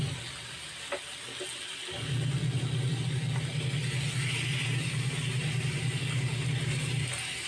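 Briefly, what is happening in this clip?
Pork chops sizzling in a hot pan, with scattered light clicks of metal tongs.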